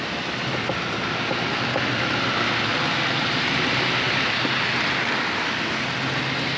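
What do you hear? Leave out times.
Model trains running on a large layout.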